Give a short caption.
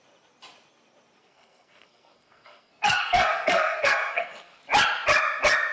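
A dog barking in rapid volleys.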